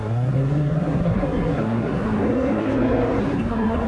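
Toyota Sequoia's 5.7-litre V8 accelerating, heard from inside the cabin: the engine note climbs steadily, drops sharply about three and a half seconds in as the six-speed automatic upshifts, then pulls on at a lower pitch.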